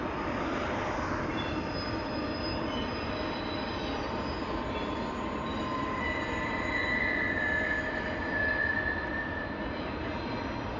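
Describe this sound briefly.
Double-stack intermodal freight train rolling steadily.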